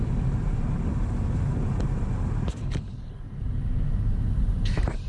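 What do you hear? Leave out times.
Steady low rumble of a car's road and engine noise heard from inside the cabin while driving.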